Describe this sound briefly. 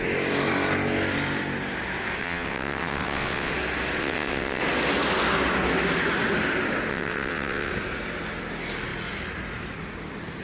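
Road traffic.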